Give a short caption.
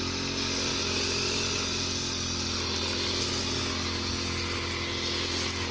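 Petrol brush cutter with a line-trimmer head running at cutting speed, its engine note steady as it cuts grass.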